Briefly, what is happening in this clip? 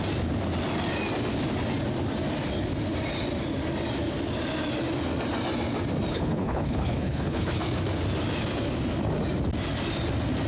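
Double-stack container train's well cars rolling past close by: loud, steady rumble and clatter of steel wheels on the rails.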